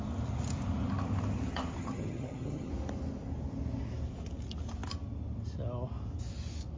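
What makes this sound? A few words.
spray can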